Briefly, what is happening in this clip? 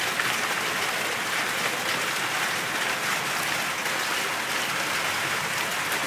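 Steady rain falling during a thunderstorm, an even hiss throughout.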